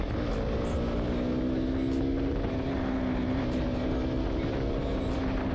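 KTM RC 200's single-cylinder four-stroke engine running at steady cruising revs under the rider, with a brief dip in pitch just after the start, over the rush of wind and road noise.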